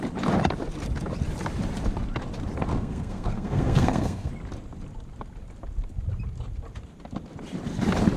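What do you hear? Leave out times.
A sail's cloth rustling and crinkling as it is gathered and handled by hand, in irregular swells, with wind noise on the microphone.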